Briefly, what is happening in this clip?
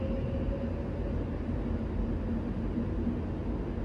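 A train running steadily.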